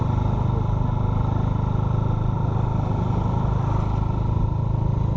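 Motor scooter ridden along a road: its small engine running steadily under way, mixed with a steady rumble of wind and road noise.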